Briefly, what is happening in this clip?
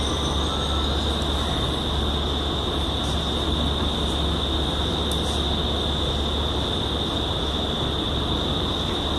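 Vertical wind tunnel running at flying speed: a steady loud rush of air with a steady high whine over it.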